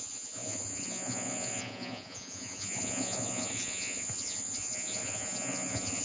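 Sheep bleating three times, each bleat under a second long with a wavering pitch.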